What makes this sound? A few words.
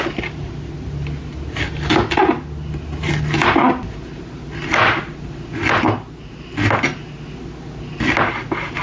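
knife chopping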